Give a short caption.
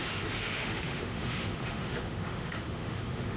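Paper napkin rubbed over the mouth.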